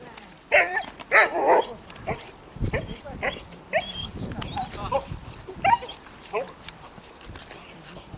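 Young German Shepherd barking in short, fairly high calls while being worked up in protection training. The two loudest barks come about a second in, followed by a string of quicker, quieter ones.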